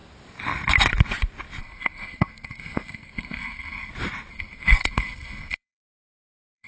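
Close handling noise on a kayak-mounted camera: knocks, clatter and several sharp thumps over a steady rushing noise as the camera is bumped and swung. The sound cuts out for about a second near the end, then resumes.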